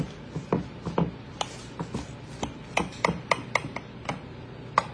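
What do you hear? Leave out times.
A table knife cutting through a layered dessert in a glass baking dish: irregular clicks and knocks as the blade crunches through crumbled cookie topping and taps and scrapes the glass.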